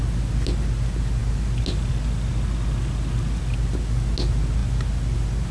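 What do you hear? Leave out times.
Scattered light clicks and taps, about six at irregular intervals.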